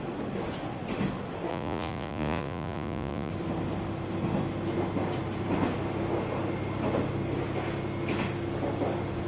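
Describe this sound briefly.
Running sound inside a KiHa 120 diesel railcar under way: the diesel engine's steady drone over running noise, with wheels clicking over rail joints.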